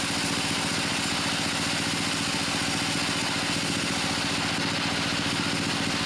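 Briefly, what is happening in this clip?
Band sawmill running steadily, its blade cutting lengthwise through a gmelina (white teak) log, over the even drone of the mill's drive.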